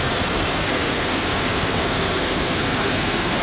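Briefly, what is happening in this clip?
Steady, loud rushing hiss, even across all pitches, with no voices or separate sounds standing out.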